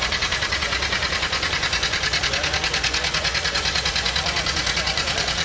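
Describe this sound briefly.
John Deere 820 tractor's engine running hard through a pull, a steady low firing beat throughout, with voices in the background.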